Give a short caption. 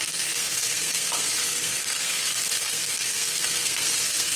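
Two New York strip steaks sizzling steadily as they sear in a hot cast-iron skillet, with a few light clicks as tongs turn them in the pan.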